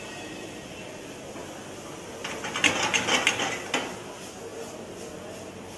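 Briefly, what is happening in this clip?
Wooden spatula stirring and scraping a peas filling in a nonstick frying pan.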